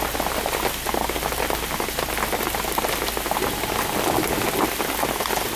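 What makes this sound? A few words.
rain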